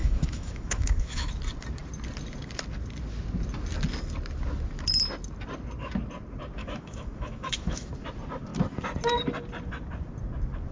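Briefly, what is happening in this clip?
A dog panting, with scattered clicks and knocks.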